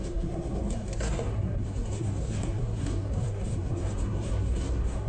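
Fineliner pen writing on paper: faint scratching of handwriting strokes.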